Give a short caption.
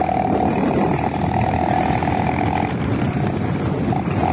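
Motorcycle running at road speed with wind rushing over the rider's helmet.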